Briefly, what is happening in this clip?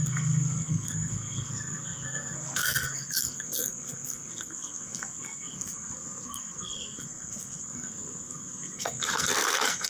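Mostly quiet with a steady high-pitched whine throughout.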